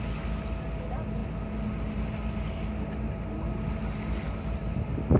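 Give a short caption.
Harbour ferry's engine running with a steady hum under wind noise on the microphone.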